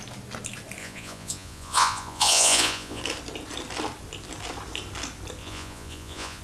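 Close-up eating sounds of a crisp pani puri (golgappa) shell being bitten: a sharp crunch about one and a half seconds in, then a longer, louder crunch. Quieter chewing with small clicks follows.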